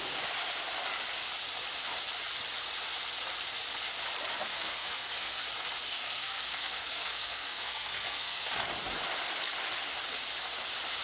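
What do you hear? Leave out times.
Steady hiss of rushing water, with three faint thumps spread through it.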